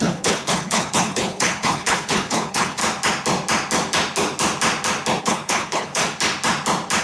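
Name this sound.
hammer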